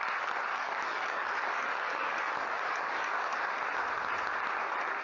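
Theatre audience applauding loudly and steadily, a dense patter of many hands clapping.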